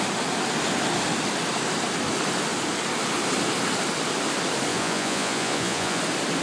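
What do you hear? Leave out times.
Flooded Boulder Creek rushing in a steady roar of fast, turbulent water.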